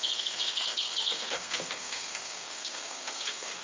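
Misting system nozzles hissing steadily over a birdcage, with a bird giving a quick run of high chirps in the first second or so.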